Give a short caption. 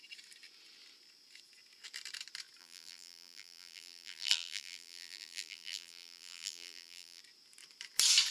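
A hand pop-rivet tool is squeezed over and over, giving small metallic clicks and crunches as it draws up a blind rivet in the control arm's bracket.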